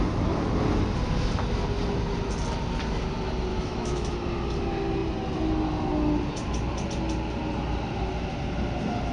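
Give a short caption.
Toei Asakusa Line subway train heard from inside the car as it slows into a station.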